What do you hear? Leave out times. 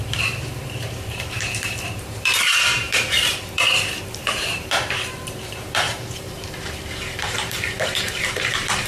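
Metal spatula stirring a thick sauce in a stainless steel pan, scraping and clinking against the pan, with a few sharper knocks.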